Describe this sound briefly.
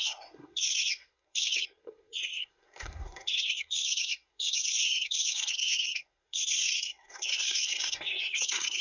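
Budgerigar chicks begging for food while an adult feeds them.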